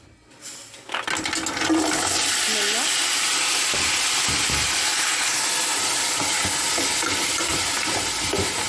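Walnuts and dried fruit poured into hot oil in an aluminium pot: a brief clatter, then a steady loud sizzle starting about a second in, with spatula scrapes and clicks as they are stirred.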